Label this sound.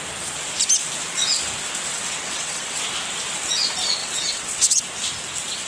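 bird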